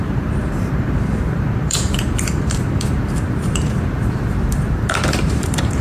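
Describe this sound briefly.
Light plastic clicks and taps of a liquid blush tube being handled and capped.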